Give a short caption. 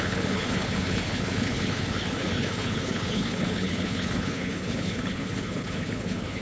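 John Deere riding lawn tractor running steadily while mowing.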